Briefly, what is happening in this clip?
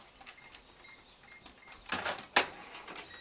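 Knocks and clatter from things being handled, with a few short bird chirps.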